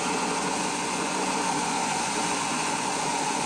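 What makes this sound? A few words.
drill press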